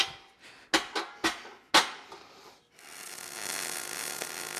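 A few sharp metal clanks and knocks from the steel frame. Then, about two and a half seconds in, a wire-feed MIG welder's arc starts a steady, loud crackle as the skid steer attachment plate is welded onto the steel frame.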